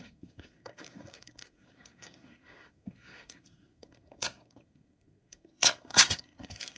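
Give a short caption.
Clear plastic compartment box of loom bands being handled and opened.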